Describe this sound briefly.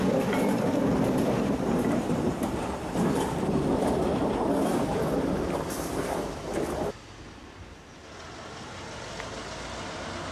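British Railways Class 03 diesel shunter running with its train as it approaches and passes close by, wheels clicking over the rail joints; it grows louder and is loudest as it goes past.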